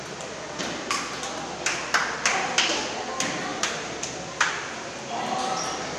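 Table tennis rally: the celluloid ball clicks back and forth off paddles and table about a dozen times, two to three hits a second, then stops a little past four and a half seconds in.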